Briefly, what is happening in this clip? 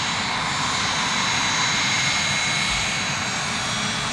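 Cessna 525 CitationJet's twin Williams FJ44 turbofan engines running at taxi power, a steady high whine over a rushing hiss.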